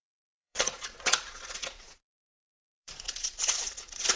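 Foil wrapper of a Panini Mosaic Choice football card pack crinkling and tearing as it is opened, in two rustling bursts.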